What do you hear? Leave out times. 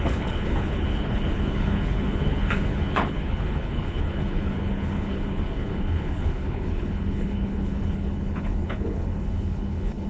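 Steady interior hum of an H5-series Shinkansen car standing at the platform.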